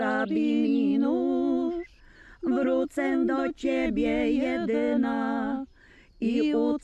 Loryniec - Piosenka o Cyganie
Piosenka nagrana w ramach projektu : "Dźwiękohistorie. Badania nad pamięcią dźwiękową Kaszubów".